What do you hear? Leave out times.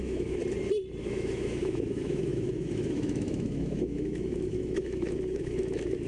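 Motorcycle engine running steadily while riding at low speed, its pitch wavering slightly.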